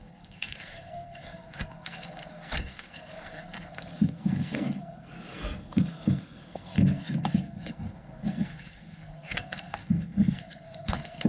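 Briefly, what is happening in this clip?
Carving knife slicing into a basswood block, short irregular cuts with sharp clicks as chips come off.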